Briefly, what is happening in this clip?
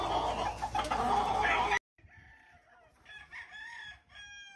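Gamefowl roosters crowing, with hens clucking.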